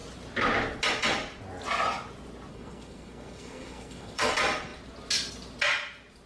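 Metal tongs clanking against a frying pan while spaghetti is tossed and turned in it: about seven short, sharp clatters at uneven intervals, with quieter gaps between.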